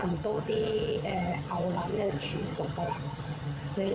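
A woman speaking, in short phrases with brief pauses, over a steady low hum.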